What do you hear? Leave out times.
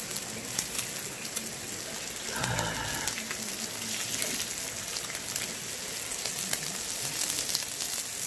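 Pork intestines and slices of pork belly sizzling on a cast-iron griddle, a steady hiss with scattered small pops.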